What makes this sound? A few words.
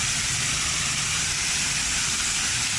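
water fountain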